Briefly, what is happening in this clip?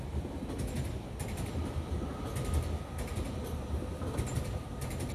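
Class 37 diesel locomotive's English Electric engine running with a steady low rumble, with scattered clicks of train wheels on the track.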